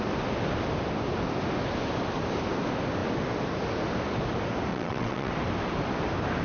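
Sea surf washing steadily onto a sandy shore, an even rush of breaking waves, with wind on the microphone.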